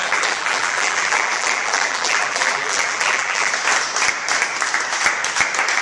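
Applause from a group of people: many hands clapping in a dense, steady patter that starts abruptly.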